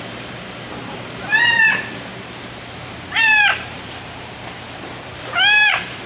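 Ginger tabby cat meowing three times, about two seconds apart, each meow short and rising then falling in pitch.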